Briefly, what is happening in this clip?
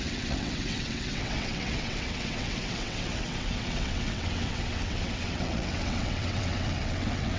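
JCB 3DX backhoe loader's diesel engine running steadily as the machine drives and works its front loader bucket.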